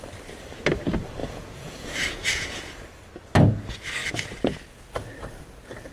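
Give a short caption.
Hands working at the bonnet of a Massey Ferguson 7495 tractor to open the engine coolant filler cap. A few sharp clicks and knocks are heard.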